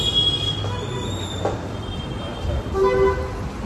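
Street traffic noise with a high-pitched squeal in the first half-second and a short vehicle horn toot about three seconds in.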